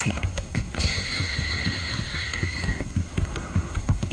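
Typing: a string of light, irregular key taps as letters are entered and deleted. A faint steady high tone sounds for about two seconds in the middle.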